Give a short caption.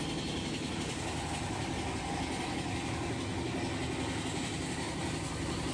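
Passenger train running at speed, heard from the open doorway of the coach: a loud, steady rumble of wheels on the rails and rushing noise.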